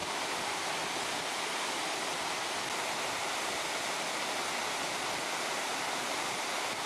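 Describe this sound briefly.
Partly frozen waterfall rushing, an even, unbroken wash of falling water.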